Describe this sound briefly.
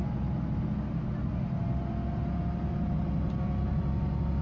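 BMC Condor single-decker bus engine heard from inside the saloon, droning loudly as the bus pulls along, with a slowly rising whine.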